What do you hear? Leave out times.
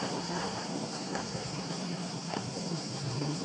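Small lake waves lapping and splashing, with a steady high hiss underneath.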